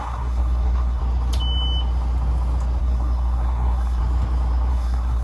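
Boat engine running at low speed, a steady low rumble that comes in abruptly just after the start.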